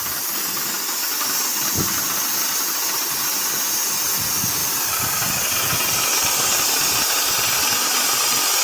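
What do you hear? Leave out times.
CNC oxy-fuel cutting torch burning through thick steel plate: a loud, steady jet hiss with an irregular low fluttering underneath.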